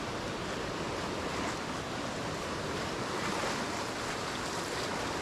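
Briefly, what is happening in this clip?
Sea surf breaking and washing over shoreline rocks, with wind on the microphone.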